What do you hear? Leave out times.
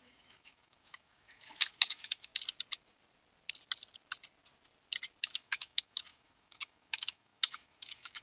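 Computer keyboard being typed on: faint, irregular key clicks in short runs.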